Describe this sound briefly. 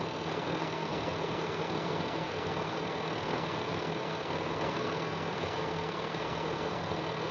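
Land Rover Discovery 4's 2.7-litre V6 turbodiesel idling steadily just after starting. The freshly refilled power steering pump makes no whine or groan, so the system is working properly.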